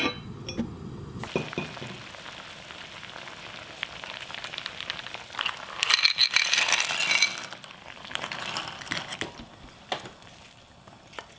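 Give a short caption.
Clams and sliced vegetables being added to a glass pot of hot water, with shells clattering and a dish and spoon clinking against the pot.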